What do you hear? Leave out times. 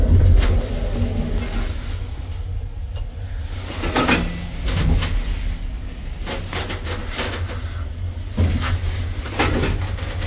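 Marrocco roped hydraulic lift in use.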